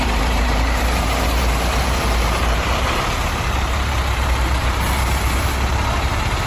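Heavy diesel engine of a loaded Hino 500 dump truck running steadily with a deep rumble.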